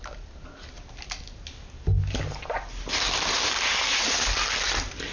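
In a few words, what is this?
paper wrapper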